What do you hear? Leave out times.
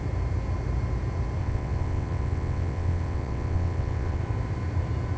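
Cabin noise inside a LiAZ-6213.22 articulated diesel city bus: a steady low rumble from the engine and running gear as it rides between stops.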